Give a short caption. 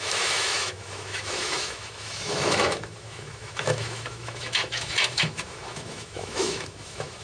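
Handling noise on an empty steel PC case.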